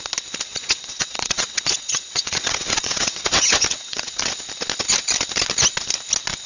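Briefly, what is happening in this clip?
Many quick small clicks, taps and scrapes of metal parts being handled and fitted together: the wire grille and sheet-metal housing of a vintage GE radiant heater being reassembled.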